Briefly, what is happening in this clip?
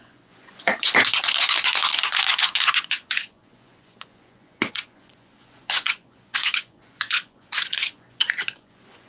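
Makeup products and small containers being handled on a table.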